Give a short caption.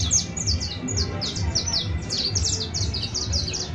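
Saffron finch (canario criollo) singing without a break.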